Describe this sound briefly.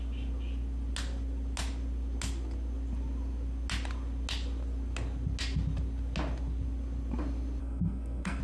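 Sharp plastic clicks and snaps, about two dozen in uneven succession.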